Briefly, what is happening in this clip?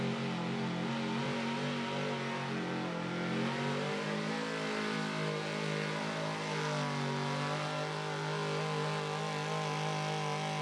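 Pro Stock 4x4 GMC pulling truck's engine running hard under load while pulling the sled.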